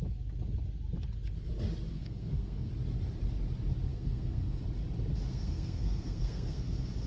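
Car wash sprays of a Petit Accutrac 360i automatic car wash drumming on the car's roof and windshield, heard from inside the cabin as a steady, dense low rumble. A higher hiss joins about five seconds in, as a new spray pass starts on the glass.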